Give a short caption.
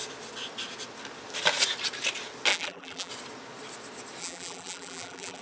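The tip of a squeeze bottle of liquid glue rubbing along a cardstock tab as glue is laid on, with light handling noise of the paper.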